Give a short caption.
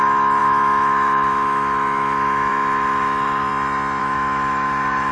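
Air Lift WirelessAIR onboard 12-volt air compressor running steadily, a droning hum with a whine over it, while it fills the truck's rear air helper springs from 5 to 20 psi.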